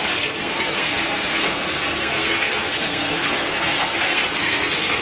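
Bathtub faucet running, a steady stream of water pouring from the spout into the tub.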